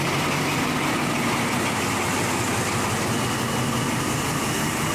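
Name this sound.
diesel locomotive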